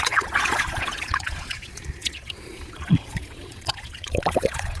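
Water dripping and sloshing around a person wading chest-deep while handling a net in the water, with scattered drips and small splashes.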